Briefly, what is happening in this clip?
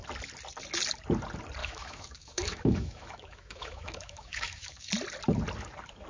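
Paddle strokes from a small plastic rowing boat (sampan) being paddled by hand.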